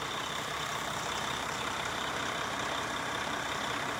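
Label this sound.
truck engine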